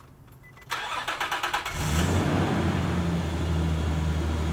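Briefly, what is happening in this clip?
2002 Infiniti QX4's 3.5-litre V6 being started.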